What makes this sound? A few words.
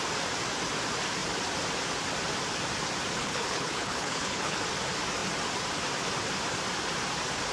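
rushing noise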